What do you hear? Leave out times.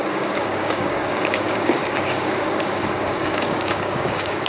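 A folded paper aeroplane being unfolded and pressed flat by hand: faint scattered crinkles and clicks of paper over a steady background hiss.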